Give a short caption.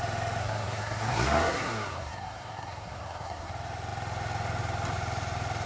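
SYM Joymax 125 scooter's single-cylinder four-stroke engine running with the CVT cover off.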